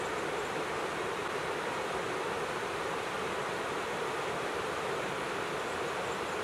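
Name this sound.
river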